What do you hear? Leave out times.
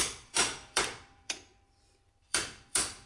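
Hammer blows driving the kingpin up out of an MG TC front stub axle.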